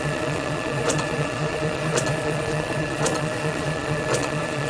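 Steady machine hum with a fast flutter, and a short sharp click about once a second.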